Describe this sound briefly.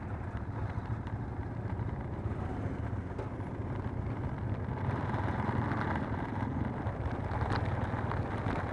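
Motorcycle engine running steadily under a constant rush of wind and road noise.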